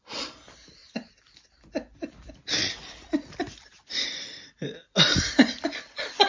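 A person laughing quietly in short, breathy, stifled bursts.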